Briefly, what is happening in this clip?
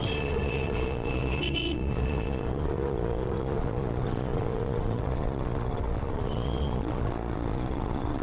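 Vehicle horns honking in slow, congested traffic over a steady, loud rumble of engines.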